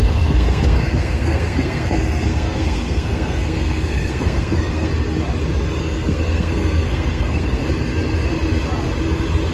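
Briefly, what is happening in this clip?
Freight train of autorack cars rolling slowly past close by: a steady rumble and rattle of steel wheels on the rails, with some clickety-clack from the passing trucks.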